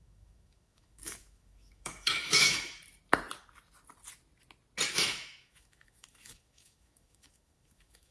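Clear plastic turtle-shaped slime container being handled and pried open: short bouts of plastic crackling and rubbing, with a sharp snap of the lid about three seconds in and another crackle about four and a half seconds in.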